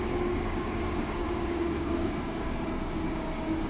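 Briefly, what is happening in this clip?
Electric passenger train running at speed, heard from inside the carriage: a steady rumble of wheels on the rails with a faint hum.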